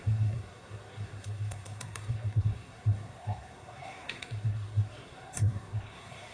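Typing on a computer keyboard: irregular keystrokes and a few sharper clicks, picked up with dull thumps through the lectern microphone.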